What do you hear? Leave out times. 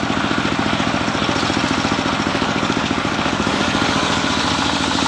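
Engine-driven, home-built circular sawmill running steadily while its belt-driven blade rips teak heartwood: a constant engine drone with a steady hiss of cutting over it.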